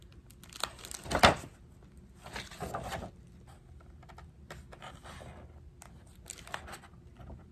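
Paper packaging being handled: rustling and tearing in several short bursts, the loudest a sharp rip about a second in.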